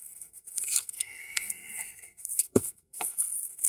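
Rustling and clicking as a hand handles the wiring harness and plastic connectors behind a car stereo deck, with two sharp clicks, one near the middle and one at the end.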